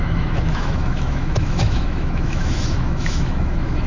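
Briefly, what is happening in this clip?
Steady low hum of a car cabin, its engine and ventilation running.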